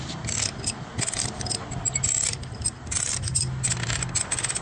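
Steel pushrods clinking against each other and the cylinder head as they are drawn out of an Isuzu diesel engine and bunched in one hand: a string of light metallic clicks and rattles about every second.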